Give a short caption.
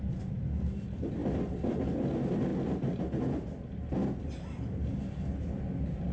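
Suburban passenger train running, heard from inside the carriage: a steady low rumble of wheels on rails that swells and eases several times, with a few sharp clicks.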